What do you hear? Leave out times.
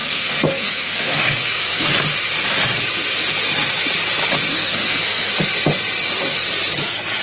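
Kitchen tap water running steadily over a sink full of a'ama (Hawaiian black rock) crabs as they are rinsed off. A few sharp clicks stand out over the rushing water.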